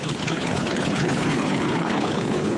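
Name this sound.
motorcycle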